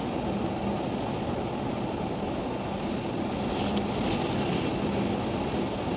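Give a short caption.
Car driving at highway speed, heard from inside the cabin: a steady rumble of tyres on the road and engine, with a faint constant hum.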